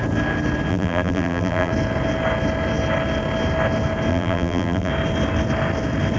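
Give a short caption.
Helicopter cabin noise: a steady engine and rotor drone with a few steady whining tones on top.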